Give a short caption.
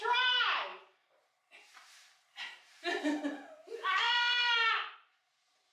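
Wordless human vocal sounds.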